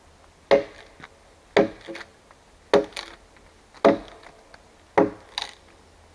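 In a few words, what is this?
axe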